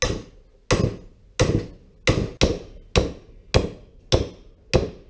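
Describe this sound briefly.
Hammer striking the handle of an adjustable wrench, about nineteen sharp metal blows at a steady pace with two short pauses, to break loose the threaded head of a John Deere hydraulic lift cylinder.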